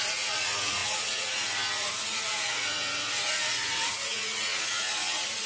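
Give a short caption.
Small electric angle grinder with a cut-off disc cutting through sheet steel, running without a break, its motor whine wavering in pitch as the disc bites into the cut.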